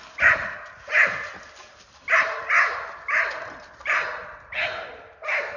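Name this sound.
dog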